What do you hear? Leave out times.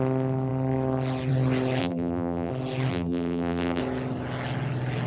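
MXS aerobatic monoplane's piston engine and propeller in flight.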